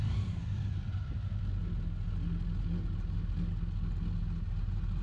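Airboat powered by a 383 stroker small-block Chevy V8, its engine and propeller running steadily as it drives up onto a boat trailer.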